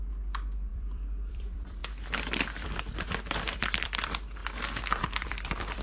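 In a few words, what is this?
piping bag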